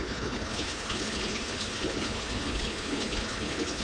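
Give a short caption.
Water poured steadily from a tumbler into a pan of fried rabbit pieces and broth.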